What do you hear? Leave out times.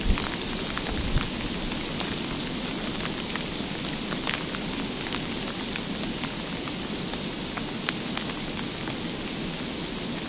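Field recording of steady rain.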